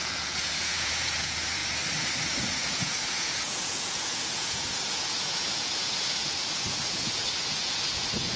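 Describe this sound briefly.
Heavy thunderstorm downpour: a loud, steady rush of rain pouring onto the street and garden.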